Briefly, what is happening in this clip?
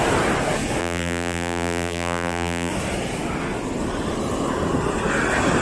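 Sea waves breaking and washing on the shore.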